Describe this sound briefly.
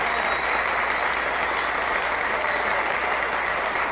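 Concert audience applauding steadily after a live jazz band number.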